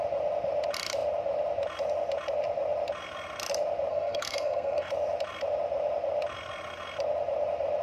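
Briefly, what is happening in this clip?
Huina radio-controlled toy excavator's electric motors and gearboxes whining steadily as the boom swings and the arm and bucket move. The whine stops and restarts many times with short gaps, with sharp gear clicks at many of the changes.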